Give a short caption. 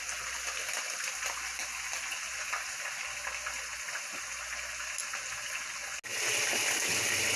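Seasoned cube steaks frying in hot oil in a pan: a steady sizzling hiss that eases off gradually.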